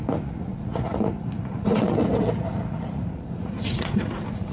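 Small clicks, taps and rustles of hands handling a battery's red and black wires and a Bluetooth speaker's circuit board, as the battery leads are brought to the board; a handful of separate clicks about a second apart.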